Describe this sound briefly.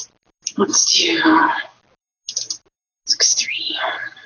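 A person speaking quietly to themselves in a few short phrases, with dead silence between them.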